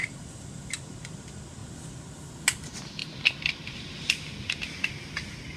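Plastic Lego bricks clicking and tapping as they are handled and pressed together: scattered, irregular clicks that come thicker in the second half.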